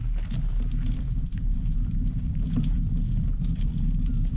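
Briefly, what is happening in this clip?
A few knocks and clatters.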